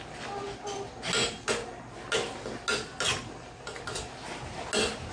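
A spoon clinking against the sides of a stainless steel soup pot while a leafy vegetable soup is stirred: about six sharp clinks at irregular intervals, the loudest about four and a half seconds in.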